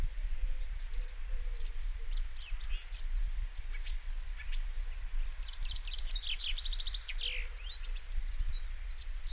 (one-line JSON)
{"title": "Dartmoor: Haytor lower Car Park 8.30am - Haytor lower Car Park 8.30am", "date": "2011-03-23 11:57:00", "description": "recorded at Haytor lower Car Park at 8.30am waiting for other participants to show p.", "latitude": "50.58", "longitude": "-3.75", "altitude": "334", "timezone": "Europe/London"}